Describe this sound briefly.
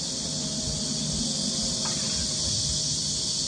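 Cicadas in a steady high-pitched chorus that grows gradually louder.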